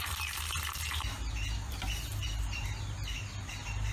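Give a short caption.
Green leaves sizzling and crackling as they fry in a metal pan.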